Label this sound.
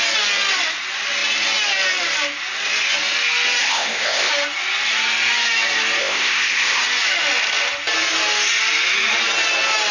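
electric planer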